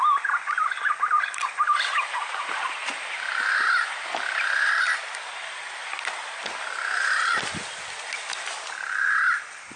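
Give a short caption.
Green pigeons (punai) calling.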